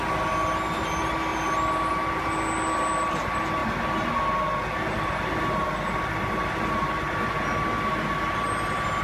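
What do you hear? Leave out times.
Roadtec RX-45 cold planer's diesel engine running steadily as the tracked machine crawls under its own power up the ramps and onto a lowboy trailer, with a steady high whine over the engine noise.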